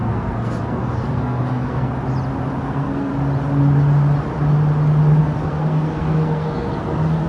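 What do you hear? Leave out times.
Aerial tram haul ropes running over the station sheaves as a cabin pulls away, over a steady outdoor hiss.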